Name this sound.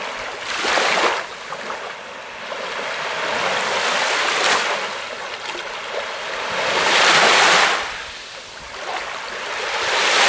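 waves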